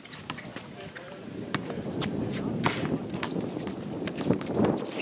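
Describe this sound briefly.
A basketball bouncing on an outdoor hard court in irregular sharp thuds as it is dribbled, with running footsteps on the court.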